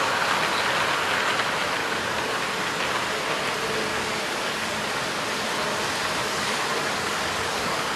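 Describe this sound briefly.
Model steam locomotive and coaches rolling along layout track.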